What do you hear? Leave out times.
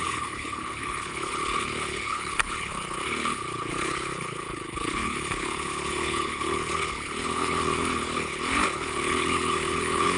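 Honda TRX450R quad's single-cylinder four-stroke engine running hard and revving up and down under throttle changes, with occasional knocks from the machine over rough ground.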